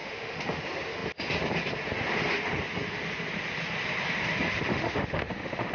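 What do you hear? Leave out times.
MEMU passenger train running, heard at its open door: wheels rattling on the rails under a steady rush of wind.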